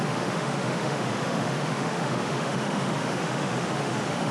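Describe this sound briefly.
Steady white noise: an even, deep rushing hiss that never changes.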